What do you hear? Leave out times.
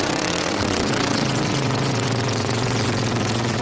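Motorcycle engine heard from a camera mounted on the bike, running at road speed, its revs rising and falling again and again through the bends.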